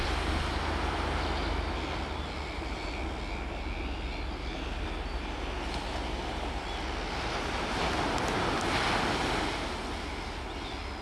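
Diesel locomotive and passenger train running past at a distance, a steady drone with wind buffeting the microphone. The drone swells louder for a couple of seconds about seven and a half seconds in.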